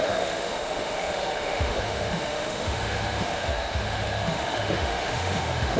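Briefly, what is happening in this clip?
Electric heat gun running with a steady blowing hiss, used to soften the T-88 epoxy joints of a wooden aileron.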